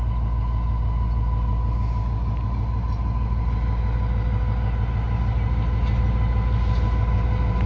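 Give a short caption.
GMCU-15 diesel-electric locomotive running slowly toward and past, its engine giving a steady low drone with a constant whine.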